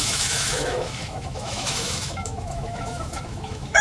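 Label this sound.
rooster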